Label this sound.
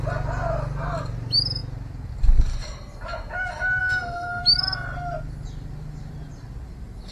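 canary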